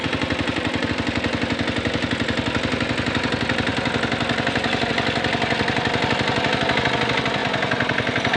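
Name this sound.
hand tractor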